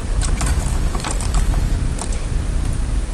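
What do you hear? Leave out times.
Light clicks and taps, a dozen or so at irregular intervals, from fitting a foil-wrapped SSD into the drive bay of an open HP Envy Sleekbook laptop.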